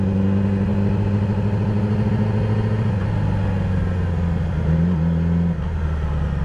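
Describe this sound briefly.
2020 Yamaha YZF-R6's inline-four engine running at low speed in slow traffic.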